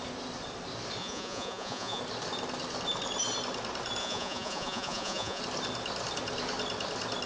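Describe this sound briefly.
Industrial sewing head of a wet-mop making machine running steadily as it stitches rows of mop yarn onto tape. It makes a fast even clatter of stitches.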